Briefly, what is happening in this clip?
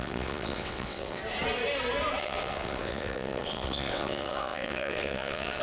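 Players' shouts and calls echoing in a large sports hall during indoor ultimate frisbee play, with footfalls and short sharp knocks on the wooden court.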